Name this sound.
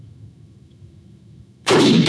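bleep, rifle shot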